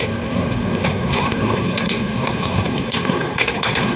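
A metal spoon crushing aspirin tablets in a bowl: scattered sharp clicks and light scraping, with a quick run of clicks near the end.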